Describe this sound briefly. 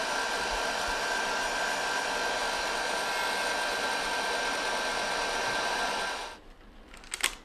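Handheld heat gun blowing hot air over screen-print transfer paper to melt the transfer glue layer.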